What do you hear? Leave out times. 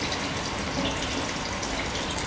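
Liquid trickling and dripping, with scattered small ticks, over a steady background hiss.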